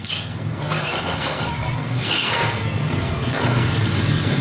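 Pots, pans and household clutter being shifted and knocked together as someone rummages through them, a run of scrapes and clatters with the loudest about halfway through.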